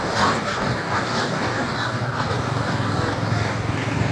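Motorcycle engine running steadily while riding, a low even hum over a steady rushing noise.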